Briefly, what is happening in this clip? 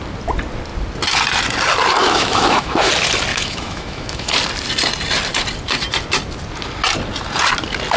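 Shallow creek water splashing and sloshing in short, irregular bursts as someone works in the creek bed, over a steady low trickle.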